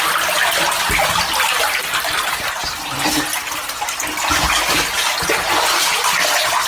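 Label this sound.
wading footsteps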